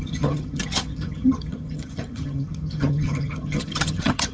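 Live crappie flopping in a plastic cooler full of fish, making wet slaps and knocks against the cooler walls that come in a quick cluster near the end. A steady low hum runs underneath.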